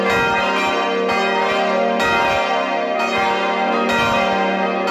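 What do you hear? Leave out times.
Full peal of five swinging church bells tuned g', b', c'', d'' and e-flat'' ringing together, heard close up inside the belfry. Four of the bells are 1962 Schilling bronze bells and one is a 1772 Stapf bell. The strikes overlap continuously and loudly, with a steady low hum from the largest bell under them.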